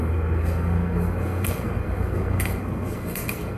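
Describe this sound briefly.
Scattered light snips and clicks of hands working craft materials.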